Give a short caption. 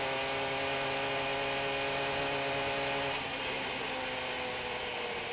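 A 1979 Tomos Bullet A3 moped's 49 cc two-stroke single running ear-damagingly loud at wide throttle.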